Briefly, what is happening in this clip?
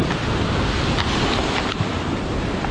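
Surf breaking against a rock jetty, with wind buffeting the microphone.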